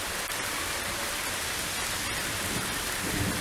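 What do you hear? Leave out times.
Torrential rain falling steadily, with thunder rumbling again and again.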